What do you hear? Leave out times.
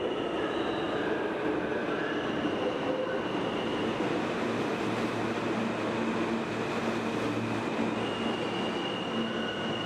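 An R160A-1 subway train approaches through the tunnel and pulls into the station, with a steady, loud rumble of wheels on rail.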